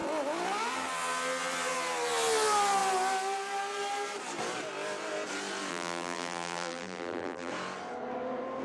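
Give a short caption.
1972 Tecno PA123/3 Formula 1 car's 3-litre Pederzani 180-degree V12, revving up and down as the car accelerates and lifts off several times.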